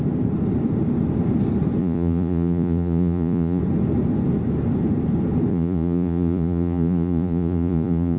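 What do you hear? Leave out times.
Steady cabin noise of a Boeing 737-800 climbing, heard from a seat behind the wing: its CFM56-7B engines at climb thrust and air rushing past the fuselage make an even low roar, with a faint steady hum above it.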